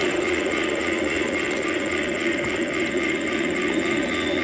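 Large-scale garden model freight train running steadily, its cars rolling along the track with an even hum. A high, fast insect trill pulses over it.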